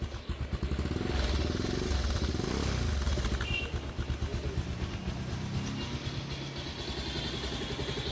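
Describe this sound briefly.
Bajaj Pulsar 220F's single-cylinder engine running, idling between several throttle blips whose pitch rises and falls.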